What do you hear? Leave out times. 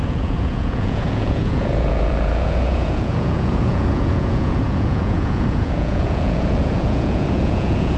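KTM 1290 Super Adventure's V-twin engine under way, its revs rising and falling several times through the bends, over a steady rush of wind on the microphone.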